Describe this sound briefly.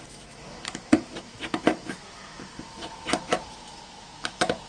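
Scattered small clicks and taps of a smartphone's plastic and metal parts being handled and pressed by hand.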